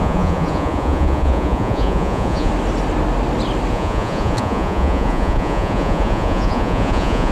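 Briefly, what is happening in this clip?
The single piston engine of a Robin R3000/140 light aeroplane drones steadily overhead, under a low rumble of wind on the microphone.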